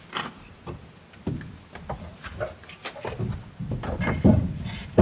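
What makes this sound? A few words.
roof tiles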